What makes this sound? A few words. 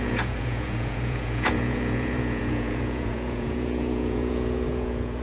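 TV knob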